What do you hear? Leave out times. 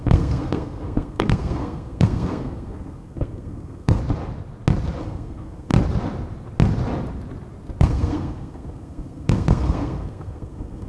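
Aerial firework shells bursting in a series of sharp bangs, each with an echoing tail.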